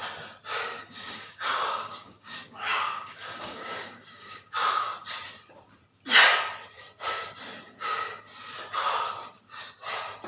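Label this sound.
breathing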